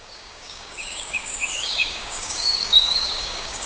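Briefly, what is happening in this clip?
Outdoor nature ambience.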